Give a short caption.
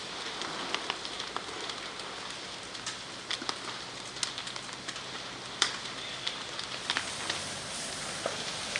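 A large building fire crackling steadily, with frequent sharp pops and snaps of burning timber.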